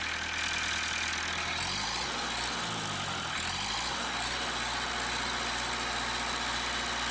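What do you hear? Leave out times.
Continental TMD27 diesel engine running steadily.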